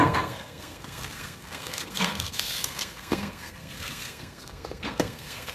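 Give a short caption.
Parchment paper rustling and crinkling as a lined metal baking pan of cake batter is handled, with a few light knocks.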